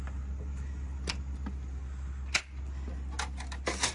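Travel trailer entry door latch clicking and the door being pulled open, with a few sharp clicks and then a cluster of clicks and knocks near the end, over a steady low rumble.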